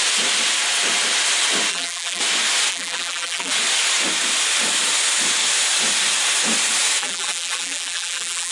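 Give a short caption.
BR WD Austerity 2-8-0 steam locomotive working hard up a steep bank with a loaded freight.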